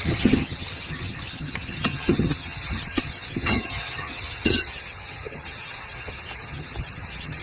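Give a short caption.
Chopped onions, tomatoes and peppers sizzling steadily in hot oil in an iron pot.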